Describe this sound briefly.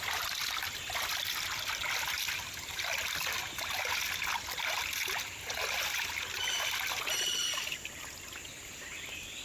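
Hands washing small whole fish in a metal basin of water.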